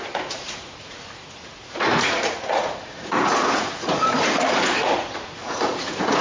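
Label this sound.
wiring harness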